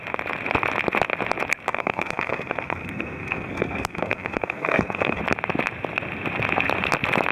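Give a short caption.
Heavy rain from a hailstorm pouring down, with many sharp taps of impacts striking close to the microphone.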